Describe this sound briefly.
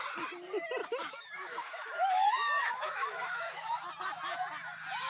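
Several children's voices at once, chattering, calling out and laughing while they ride a swing.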